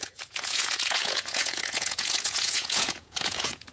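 Foil Disney Lorcana booster pack wrapper crinkling and rustling as it is pulled open by hand. The crackling is dense for about three seconds and dies down near the end.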